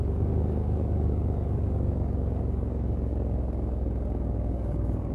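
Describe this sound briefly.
Honda X-ADV 750's parallel-twin engine under way, its note sinking slowly and steadily.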